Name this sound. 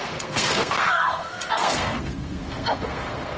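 gunshot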